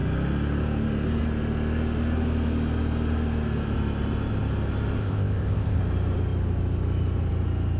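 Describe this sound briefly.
Can-Am Outlander XMR 1000 ATV's V-twin engine pulling away.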